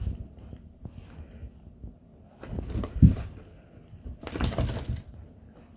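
A dog chewing and pawing at a crumpled piece of paper: scattered bursts of crinkling and chewing, with a dull thump a little past halfway and a longer burst of crinkling about four and a half seconds in.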